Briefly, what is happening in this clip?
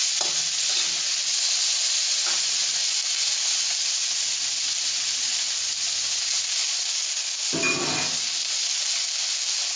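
Yardlong beans sizzling steadily as they stir-fry in a metal wok, with a slotted metal spatula scraping and knocking against the pan as they are tossed.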